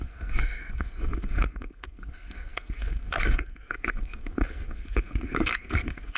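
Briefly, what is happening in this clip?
A person moving fast through dry grass and brush: footfalls, crunching and rustling stalks, and knocks and scrapes of a body-worn camera against clothing and branches.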